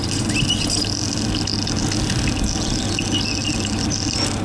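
Coffee pressed through a Delter coffee press and trickling into a glass server: a faint, crackly sizzle.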